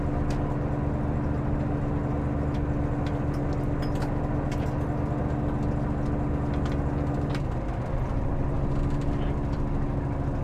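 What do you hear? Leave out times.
Fishing boat's engine running steadily.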